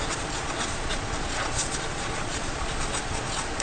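Felt-tip marker writing on paper: a quick, irregular run of short scratchy strokes as words are handwritten.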